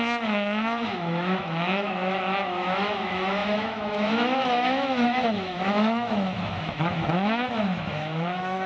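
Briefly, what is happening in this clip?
Rally car engines revving hard, the revs climbing and dropping again and again through gear changes and slides, with fast throttle blips while a car spins on the spot; tyres squealing.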